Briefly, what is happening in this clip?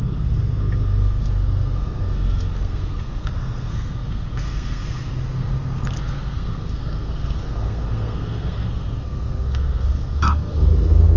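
Low, uneven rumble of a car's engine and road noise heard inside the cabin while moving slowly in traffic.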